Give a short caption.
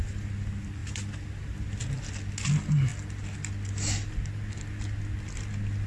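Wood campfire crackling, with scattered sharp pops, over a steady low hum.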